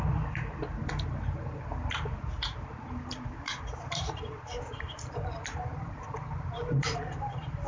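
Close-miked mouth sounds of eating ice cream off a stick: irregular small wet clicks and smacks from licking and nibbling, with a louder smack about six and a half seconds in, over a steady low hum.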